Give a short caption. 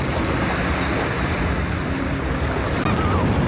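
Wind on the microphone and waves washing onto the lake shore, steady throughout, with a few faint gull calls.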